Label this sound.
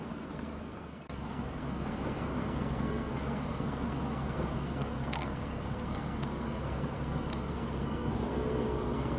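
engine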